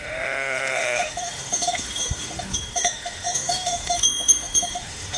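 Goat kids bleating: one long call near the start that rises and falls, then a shorter wavering bleat at the end, with a light ringing sound in between.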